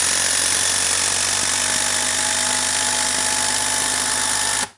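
Craftsman CMCF820 brushless impact driver on its top speed hammering a long TimberLOK screw into a log: a steady, a little bit loud hammering rattle with the motor whining. It stops suddenly near the end as the screw is driven home.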